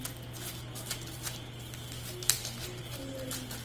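A spoon stirring food in a pot, with light scrapes and clicks and one sharper clink about two and a half seconds in, over a steady low hum.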